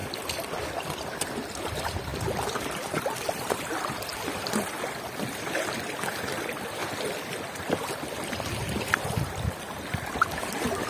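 River water lapping and gurgling around an inflatable boat on a flowing river: a soft, even wash of water broken by many small scattered splashes.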